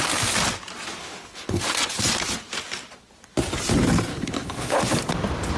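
Brown paper packing rustling and crinkling as it is pulled away from a cardboard box by hand, in several separate bursts of handling noise.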